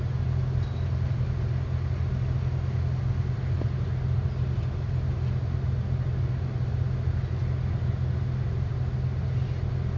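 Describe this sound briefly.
Steady low engine rumble, unchanging and with no revving, heard from inside a car.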